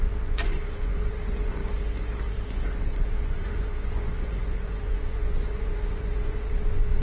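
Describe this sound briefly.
Computer mouse clicks: scattered single clicks.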